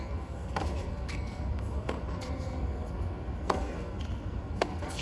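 Tennis rally: rackets striking the ball back and forth, four sharp hits about a second and a half apart, over a steady low background hum.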